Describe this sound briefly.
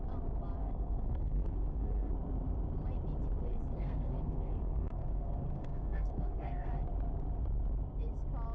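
Loud, steady low rumble of road and engine noise inside a moving car's cabin, with a voice talking over it through most of the stretch.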